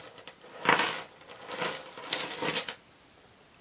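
Sterling silver jewelry clinking and jingling as a hand rummages through a pile of necklaces, chains and earrings, in a few short bursts over the first three seconds.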